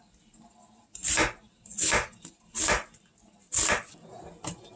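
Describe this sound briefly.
Chef's knife chopping a white radish on a wooden cutting board, a run of sharp irregular strikes on the wood.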